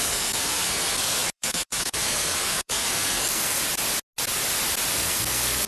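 TV static hiss, a flat steady white-noise rush played as a lost-signal effect over colour bars. It cuts out abruptly four times for a split second and stops about five and a half seconds in.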